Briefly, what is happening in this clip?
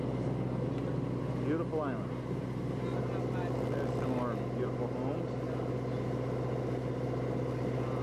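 Motorboat engine running steadily under way at cruising speed, a constant even hum.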